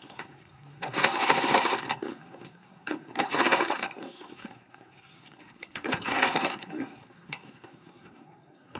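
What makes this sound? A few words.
sewing machine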